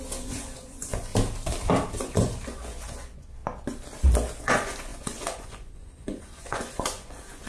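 Wooden spoon beating a cream cheese, sugar and butter mixture in a stainless steel mixing bowl, knocking and scraping against the metal sides at an uneven pace. The loudest knock comes about four and a half seconds in.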